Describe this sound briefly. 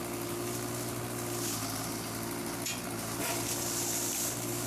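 Kubota K008 mini excavator's diesel engine running steadily.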